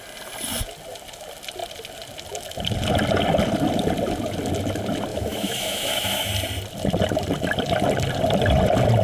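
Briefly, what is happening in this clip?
Muffled underwater rumble of bubbles and moving water, heard through the camera's housing.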